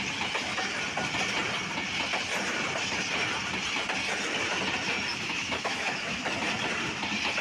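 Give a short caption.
A Pakistan Railways diesel locomotive hauling an express passenger train approaches with a low, rising rumble.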